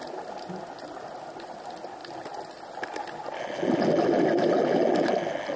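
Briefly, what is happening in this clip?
Scuba diver breathing through a regulator underwater.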